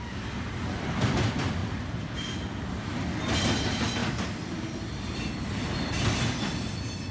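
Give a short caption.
Union Pacific double-stack container train's well cars rolling past at close range.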